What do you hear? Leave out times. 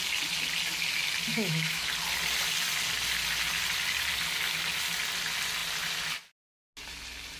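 Masala-marinated chicken leg pieces sizzling as they fry in hot oil in a stainless steel pan.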